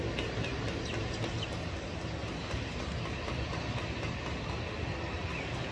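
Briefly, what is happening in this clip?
Engines of a distant twin-engine wide-body jet airliner taxiing slowly on the runway, a steady low rumble.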